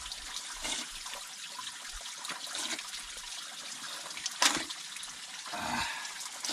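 Natural spring water trickling and splashing steadily while people drink from it, with a few brief louder splashes.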